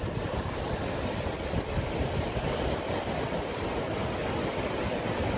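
Sea waves breaking and washing over columnar basalt rocks, a steady surf with one louder crash right at the start. Wind is buffeting the microphone, adding a low rumble.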